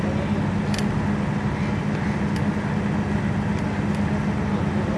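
Steady background rumble with a constant low hum, broken by a few short sharp knocks, the clearest about a second in.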